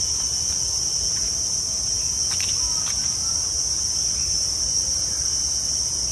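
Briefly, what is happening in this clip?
Unbroken high-pitched insect chorus, a steady shrill drone of forest insects, with a few faint short clicks here and there.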